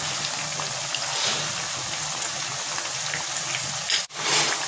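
Sweet potato slices deep-frying in oil in a wok on low heat: a steady sizzle with scattered small pops. About four seconds in the sound cuts out for an instant, then the sizzle comes back louder.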